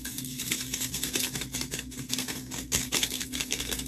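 Rapid, irregular light clicks and taps of a diamond painting drill pen pressing small resin drills onto the canvas, over a faint steady hum.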